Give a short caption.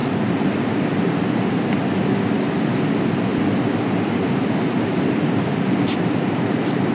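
Steady rush of river water flowing past rocks, an even, unbroken noise, with a high, fast-pulsing trill above it and a few sharp clicks.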